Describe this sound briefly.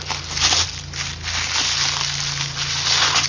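Packing peanuts and bubble wrap rustling and crinkling as a cardboard box is unpacked by hand.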